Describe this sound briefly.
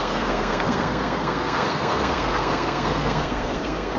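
Mountain river water rushing over rocks in shallow riffles, a steady even wash.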